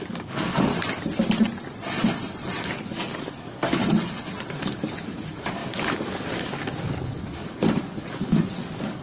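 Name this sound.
stove pipe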